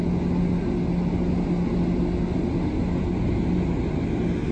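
Steady low drone of the car ferry Sunflower Kirishima's engines and thrusters, one constant low hum under a rushing noise, as its wash churns the water alongside the hull.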